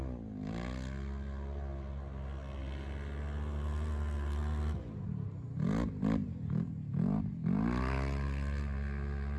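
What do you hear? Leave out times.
Side-by-side UTV engine revving hard on a dirt track. The revs swoop up and down several times.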